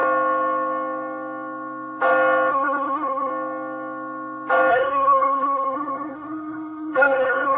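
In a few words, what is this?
church bell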